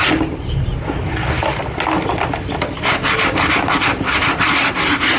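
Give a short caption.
Hand scrub brush scrubbing a wet, soapy fabric backpack in a basin of water.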